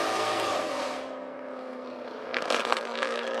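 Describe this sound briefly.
Two street-racing cars, one a 3V Mustang's 4.6-litre V8, running hard as they pull away down the road.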